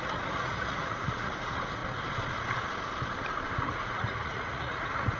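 Steady rush of river whitewater close around a drifting inflatable raft.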